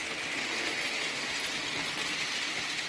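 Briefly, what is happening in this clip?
Märklin model trains running on metal track: a steady rolling rattle of wheels on rail with a high motor whine.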